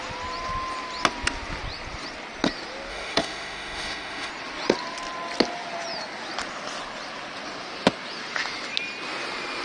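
Small hand pick chopping into a rotten wooden stump and turf: about seven sharp, irregularly spaced blows, the last two lighter.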